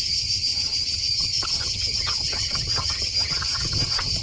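A steady, high-pitched chorus of summer insects shrilling without a break. Faint light ticks and rustles come and go over it, with a low bump near the end.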